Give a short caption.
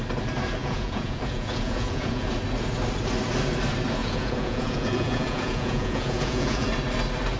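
Train rolling steadily past, with the continuous clatter of wheels over the rails.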